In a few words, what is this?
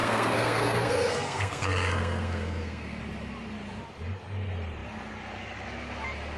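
truck engine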